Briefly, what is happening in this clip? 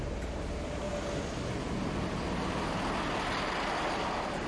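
Class 165 diesel multiple unit passing close by.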